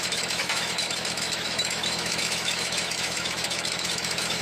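Tractor engine running steadily at low speed, driving the PTO shaft that turns a cone-shaped screw log splitter spinning free with no log on it.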